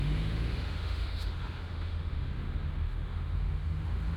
Zhuifen St., Dadu Dist. - Traffic sound
Traffic sound, A small square outside the station
Dadu District, Taichung City, Taiwan